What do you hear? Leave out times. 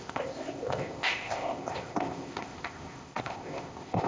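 Tennis ball being struck with a racket and bouncing on an asphalt road.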